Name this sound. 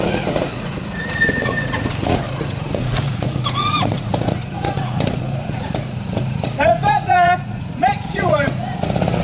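motorcycle engine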